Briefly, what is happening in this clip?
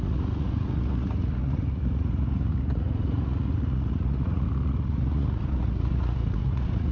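2016 KTM 500 EXC's single-cylinder four-stroke engine running steadily as the dirt bike is ridden off-road.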